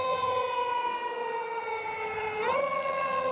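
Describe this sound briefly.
A 2006 Pierce Dash heavy rescue truck pulling out with its engine running.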